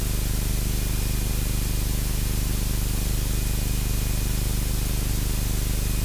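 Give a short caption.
Cessna 172's engine and propeller in flight, a steady low drone with an even hiss over it and a faint steady high tone.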